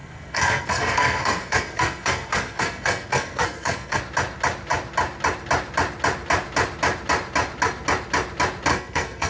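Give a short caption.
Hydraulic breaker on a Volvo excavator hammering a rock boulder.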